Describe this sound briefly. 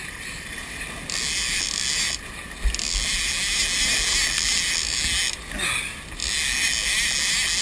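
Steady wind and water noise aboard a fishing boat at sea, with a few sharp knocks.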